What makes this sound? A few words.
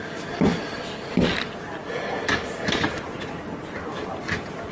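cordless drill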